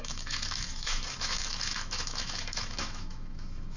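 Trading cards being handled: a papery rustle of card stock sliding and shuffling, with two light taps, about a second in and near three seconds.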